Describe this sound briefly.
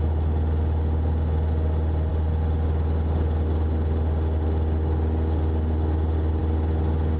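Robin DR400-180's four-cylinder Lycoming engine and propeller running steadily at climb power, a constant low drone heard inside the cabin.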